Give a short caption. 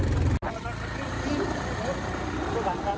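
Motorcycle engine running steadily while riding on the road, with wind rushing over the microphone in places.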